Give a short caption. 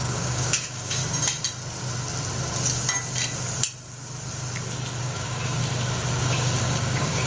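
Food sizzling on a teppanyaki steel griddle, a steady hiss over a low steady hum, with scattered small clicks of the chef's metal spatula working on the steel.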